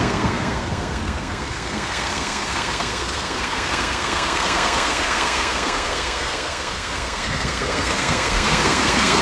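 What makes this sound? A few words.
ocean waves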